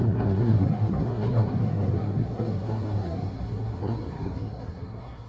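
Keifuku Electric Railroad (Randen) trams running over a level crossing, a steady low rumble of wheels on rail that fades away in the second half.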